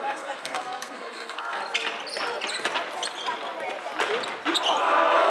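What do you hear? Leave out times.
A handball bouncing repeatedly on a wooden sports-hall floor during play, with players' voices and shouts ringing in a large hall.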